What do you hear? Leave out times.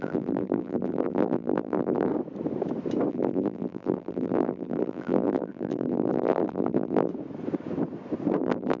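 Wind blowing across the microphone, an uneven rushing noise with frequent crackles and knocks.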